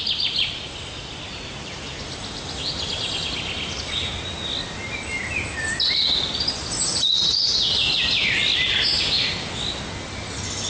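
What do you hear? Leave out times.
Birds singing.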